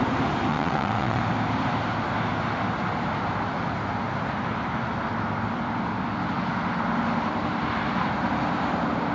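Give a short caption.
Utility bucket truck engine running steadily to power the hydraulic boom.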